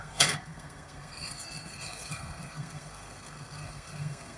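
Black sesame seeds being ground in a glazed Japanese suribachi mortar with a wooden surikogi pestle: a steady gritty rubbing, after two sharp knocks at the start. The seeds are by now mostly crushed.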